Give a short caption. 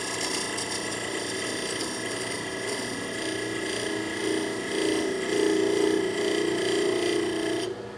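Woodturning lathe running while a turning tool cuts a bead into the face of a spinning wooden bowl blank.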